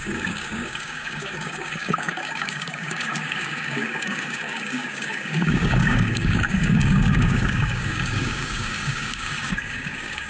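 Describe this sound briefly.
Scuba diver breathing through a regulator, heard underwater.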